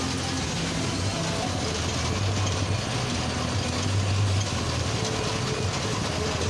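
Small single-cylinder petrol engine on a rice thresher running steadily at an even speed.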